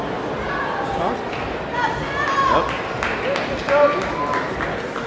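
Indistinct audience voices in a large hall: a steady murmur with scattered shouts and calls.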